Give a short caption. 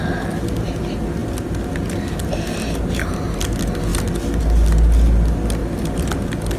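Fingers typing on a MacBook Air laptop keyboard: a run of faint, quick key clicks.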